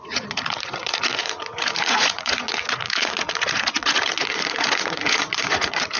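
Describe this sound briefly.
Plastic and foil makeup-sponge packets crinkling and rustling as they are handled and opened, in several long bursts with short pauses between.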